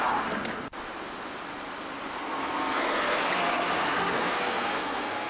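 A car driving past on the road: a rush of tyre and engine noise that swells to a peak about three and a half seconds in, then fades. A shorter swell at the start breaks off abruptly after about a second.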